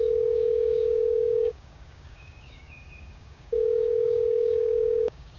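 Telephone ringback tone heard through a phone's earpiece: two steady rings of about two seconds with a two-second gap, the second cut short by a click as the call goes through to voicemail.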